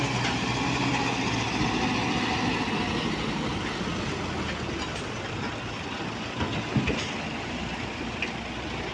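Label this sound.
dump truck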